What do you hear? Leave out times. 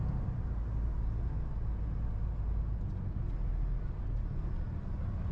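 Garbage truck on the move.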